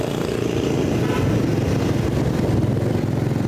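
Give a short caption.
A motorcycle engine running steadily while it is ridden, heard from the saddle, with other street traffic around it.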